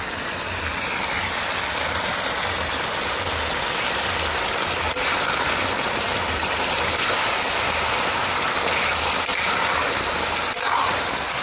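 Chicken curry sizzling in a kadai as a steel ladle stirs it, with a few sharp clinks of the ladle against the pan, the loudest near the end.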